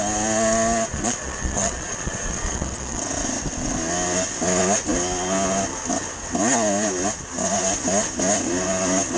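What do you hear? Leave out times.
Dirt bike engine running under the rider on a rough trail, its revs rising and falling with throttle and gear changes, with a few sharp knocks along the way.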